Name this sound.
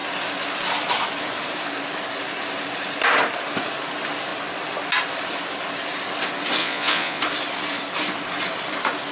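frying food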